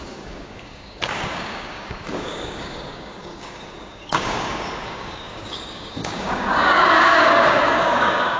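Badminton rally: racket strings smacking the shuttlecock, with two sharp hits about a second and a half and four seconds in that ring on in the hall, and short squeaks of court shoes on the wooden floor. Near the end a louder swell of noise rises and fades over about two seconds.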